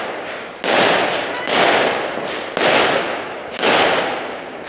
Soundscapes > Urban
Fireworks going off in Nõmme, Tallinn, Estonia. Originally recorded on January 1st at approximately 0:00-1:00 (12pm-1am). Firstly you can hear close fireworks and later distant ones.
bang, distant, explosion, firework, fireworks, new-year, pyrotechnics, rocket